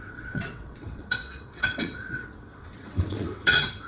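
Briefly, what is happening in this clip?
Cutlery clinking and scraping against plates and bowls during a meal, in scattered, irregular clinks.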